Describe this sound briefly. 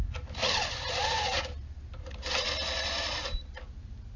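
Socket ratchet clicking and metal tools clinking on a pressure washer's pump head as the check-valve caps are fitted back on.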